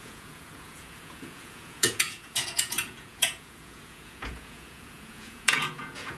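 Metal clothes hangers clicking and clinking against each other and the wardrobe rail as garments are hung up: a run of sharp clicks starting about two seconds in, a dull thump midway, and another cluster of clicks near the end.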